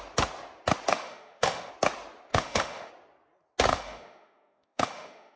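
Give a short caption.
Handgun shots in two rapid strings.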